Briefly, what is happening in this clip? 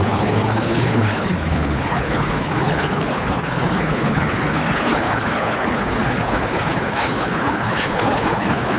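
Compressed air hissing from an air-hose nozzle, blowing dust out of a desktop computer case, loud and uneven, in blasts.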